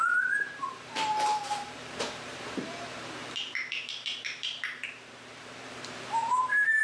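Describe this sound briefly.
Timneh African grey parrot whistling and clicking.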